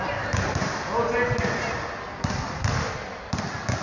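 Several basketballs being dribbled on a sports-hall court, bouncing at an irregular, uneven pace as more than one player dribbles at once.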